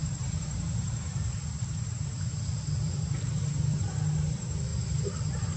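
A steady low hum like a distant engine running, with a thin, constant high-pitched whine above it.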